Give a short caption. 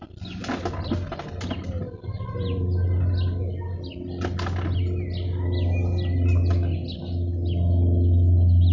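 Garden birds chirping and twittering.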